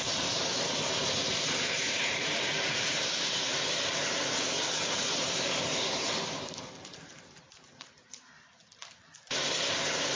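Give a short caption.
Several flower-pot fountain fireworks burning together.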